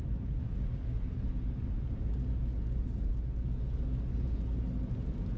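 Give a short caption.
Steady low rumble of a car's engine and tyres on a rain-soaked road, heard from inside the cabin.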